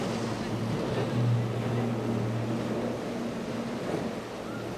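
Twin Mercury 250 outboard motors on a center-console boat running steadily at speed, a constant engine drone over the rush of water off the hull.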